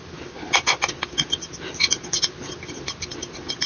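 A plastic spoon tapping and scraping against a ceramic plate and a glass chopper bowl as grated cheese is pushed into the bowl: a scatter of light clicks and taps, a few at a time.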